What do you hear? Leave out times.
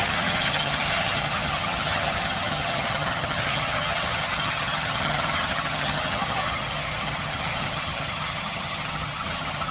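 Scania truck's diesel engine running steadily under load as it hauls a lowboy trailer carrying an excavator, loudest early on and fading as the truck pulls away.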